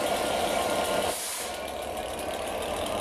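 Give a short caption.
Class 67 diesel locomotive's EMD two-stroke V12 engine idling with a steady whine.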